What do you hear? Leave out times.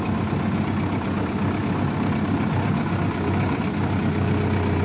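Sonalika DI 750 tractor's diesel engine running steadily as the tractor drives along.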